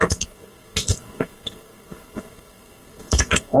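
Computer keyboard keys clicking as text is typed: a quick run of faint keystrokes, a pause, then a few more just before a voice starts speaking near the end.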